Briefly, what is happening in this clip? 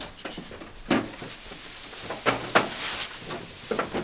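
Sheep moving about on straw in a pen.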